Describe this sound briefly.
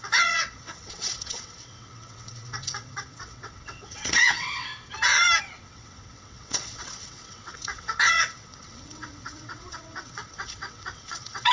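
Bantam chickens clucking.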